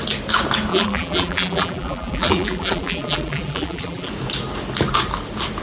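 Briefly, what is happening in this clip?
Close-miked chewing of mouthfuls of rice and kidney-bean curry: a constant run of wet smacks and sharp mouth clicks.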